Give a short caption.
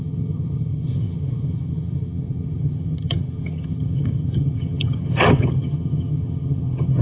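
Steady low hum throughout.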